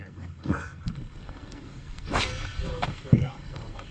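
Geese honking in a few harsh calls, the loudest a little after two seconds in. A sharp knock comes just after three seconds in.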